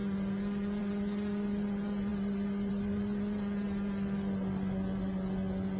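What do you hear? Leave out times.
Quadcopter's electric motors and spinning propellers heard from the craft's own onboard camera: a steady buzzing hum.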